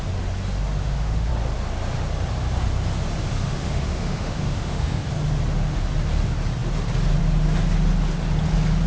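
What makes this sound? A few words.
boat engine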